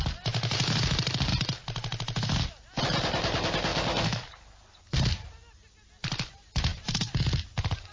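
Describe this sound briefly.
Automatic rifle fire during shooting training.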